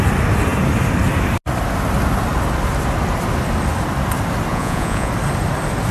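Steady low outdoor background rumble with no distinct event, cut off for an instant about one and a half seconds in.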